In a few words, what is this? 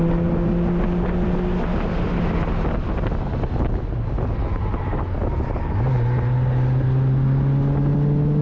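car engine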